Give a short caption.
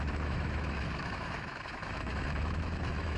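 Rushing wind and propeller noise from an 800mm Corsair RC model plane in flight, picked up by a small camera riding on the plane.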